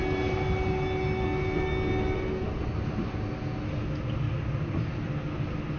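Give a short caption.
Hamburg U-Bahn DT4 electric train running, heard from inside the carriage: a steady whine from the traction motors over the low rumble of wheels on the track.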